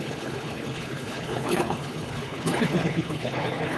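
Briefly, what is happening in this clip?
A steady low mechanical hum.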